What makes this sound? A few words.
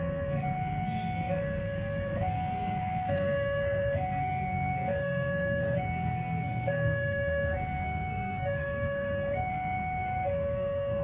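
crossing alarm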